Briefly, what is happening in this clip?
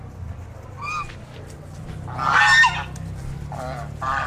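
White domestic geese honking.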